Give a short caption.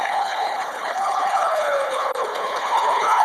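Arena crowd cheering, with many high-pitched voices holding long cheers that rise and fall over one another in waves.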